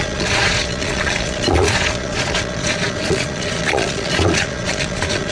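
Gloved hands kneading a wet ground-turkey meatloaf mixture in a glass mixing bowl, with steady squishing and a few sharper squishes or knocks against the bowl, about two seconds in and twice around four seconds.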